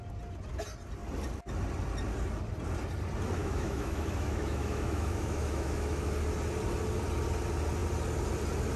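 Truck's diesel engine running at speed along the road. There is a brief break a little under one and a half seconds in, after which the engine is louder, with a steady whine that rises slightly.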